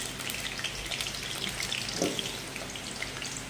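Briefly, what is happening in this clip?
Halved potatoes frying in hot oil in a kadai: a steady sizzle dotted with small crackling pops.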